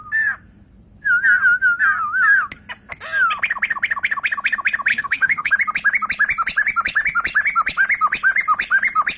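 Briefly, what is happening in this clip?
Caged laughingthrush (poksay) singing loudly.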